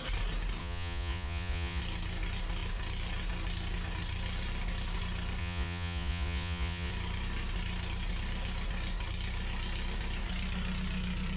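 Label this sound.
car engine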